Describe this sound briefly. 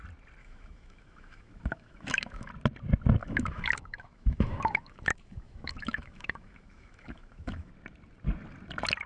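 Seawater splashing and sloshing against a handheld action camera as it dips under the surface and comes back out.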